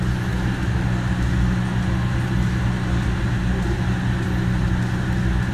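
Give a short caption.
A steady low mechanical hum made of a few held low tones, unchanging in level.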